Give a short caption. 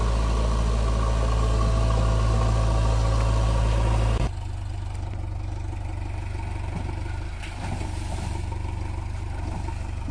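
JCB 3DX backhoe loader's diesel engine running steadily with a loud low hum.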